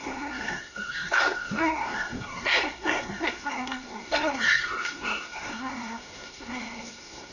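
A litter of mini Shichon puppies yipping, whining and barking as they play and wrestle, with many short, high-pitched calls. The loudest, sharpest cries come about one and two and a half seconds in.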